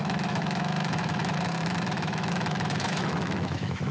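Mini Cooper rally car's engine, running on renewable fuel, idling steadily.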